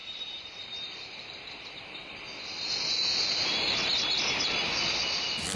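Insects chirring steadily with a few short bird chirps, growing a little louder past the middle. Near the end a low hum with crackle cuts in suddenly.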